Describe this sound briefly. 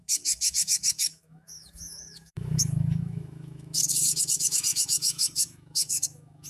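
Caged sogon (sogok ontong) singing: bursts of very high-pitched, fast chirping trills broken by short pauses.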